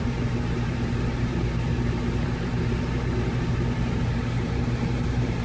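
Steady low electrical hum with a hiss: room tone, with nothing else happening.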